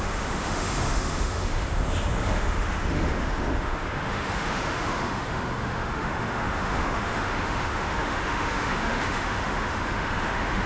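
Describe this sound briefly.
Steady traffic and road noise of a car driving through city streets.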